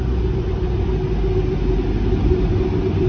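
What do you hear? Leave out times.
Car driving slowly through a ferry's enclosed vehicle deck, heard inside the cabin: a steady low rumble with a constant hum.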